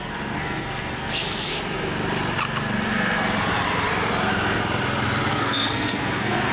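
A steady mechanical drone, like a small motor running, with a few faint clicks and knocks over it.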